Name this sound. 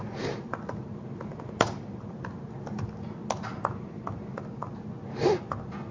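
keyboard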